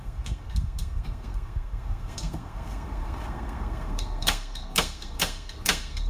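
Sharp clicks and taps over a low steady rumble. A few light ones come first, then four loud clicks in quick succession, about half a second apart, past the middle.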